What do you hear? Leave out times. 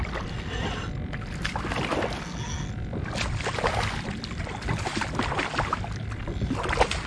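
Water splashing and sloshing beside a fishing kayak in irregular surges, while a hooked red drum is fought up to the boat.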